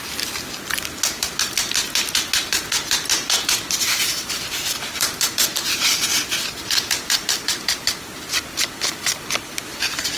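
Thin black plastic nursery pot squeezed and worked by hand to loosen the root ball: quick sharp plastic clicks, about six a second, in several runs that grow fainter near the end.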